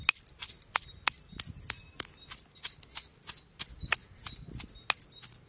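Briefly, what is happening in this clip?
Metal pestle pounding in a heavy stone mortar.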